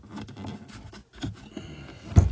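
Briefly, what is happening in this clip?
Handling noise from a Galil Ace rifle's handguard as it is worked off the receiver: irregular clicks, knocks and light rattling of polymer and metal parts.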